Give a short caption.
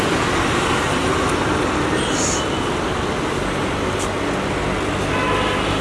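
Steady road traffic noise.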